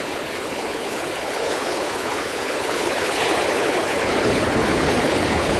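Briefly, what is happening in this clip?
Ocean surf: large waves breaking and washing in as a steady rush of water.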